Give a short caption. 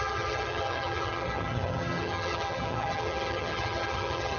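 Diesel freight locomotive's air horn sounding a series of long blasts as the train approaches.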